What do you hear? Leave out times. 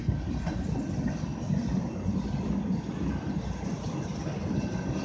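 Freight cars of a long mixed freight, empty centre-beam flatcars and tank cars, rolling steadily past. Steel wheels give a continuous low rumble on the rails.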